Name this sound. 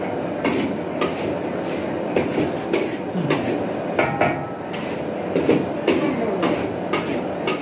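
spatula and wok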